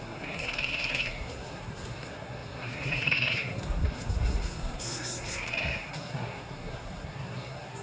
loading... - Bird crows and frogs at the Jerusalem Botanical Gardens
מחוז ירושלים, ישראל, 30 April